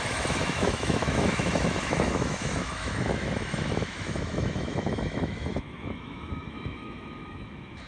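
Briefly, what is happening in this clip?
Jet airliner engines running with a steady roar and a faint whine as the airliners move on the runway and taxiway, with gusty wind buffeting the microphone.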